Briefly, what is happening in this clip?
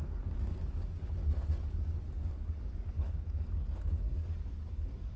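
Open-top 1965 Alfa Romeo Giulia Spider 1600's twin-cam four-cylinder engine pulling the car along the road, under a heavy low rumble of wind and road noise.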